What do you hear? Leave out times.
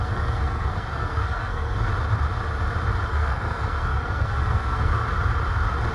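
Motorcycle engine running steadily while riding, under a heavy low rumble of wind and road noise on a bike-mounted camera.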